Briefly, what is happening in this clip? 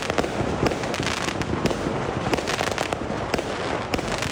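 A dense barrage of aerial fireworks going off all around: continuous overlapping bangs and crackling pops with no let-up.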